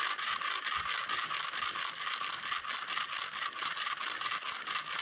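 Steady, high-pitched buzzing rattle of insects in the forest, made of many rapid pulses a second and running unbroken throughout.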